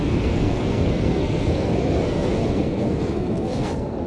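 Steady rushing noise of breaking surf mixed with wind buffeting the microphone, heaviest in the low end.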